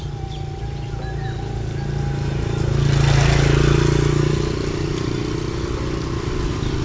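Small motorcycle engine running steadily while riding along a paved road, with a louder swell of broad noise about three to four seconds in. Near the end another motor scooter passes close by and the engine sound grows louder.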